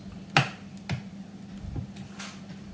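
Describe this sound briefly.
Scattered small clicks and taps of a Hornby 9F OO-gauge model locomotive's body and chassis being handled and pressed together.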